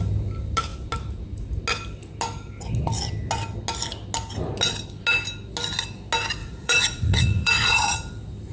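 Metal spoon clinking and scraping against a stainless steel mixing bowl as thick ginger-chilli sauce is scraped out into a small ceramic bowl: repeated short ringing clinks, about two a second.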